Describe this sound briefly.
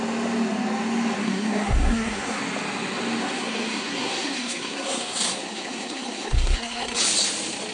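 Diesel engine of a Mercedes-Benz truck running steadily.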